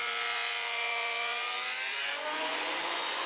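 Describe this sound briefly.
Bernardo 330 mm thickness planer running with a steady pitched whine from its motor and cutterhead.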